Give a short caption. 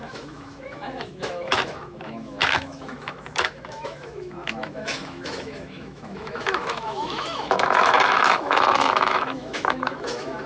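Small counting cubes clicking down onto a tabletop one at a time: a few sharp clicks.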